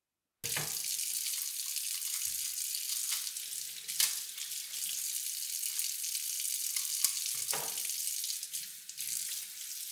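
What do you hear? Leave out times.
Scattered light clicks and knocks of kitchen items being handled.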